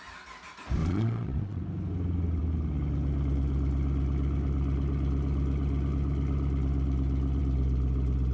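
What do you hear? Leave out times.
2013 Camaro ZL1's supercharged 6.2-litre V8 on a cold start, through stock headers, catalytic converters and the factory NPP exhaust.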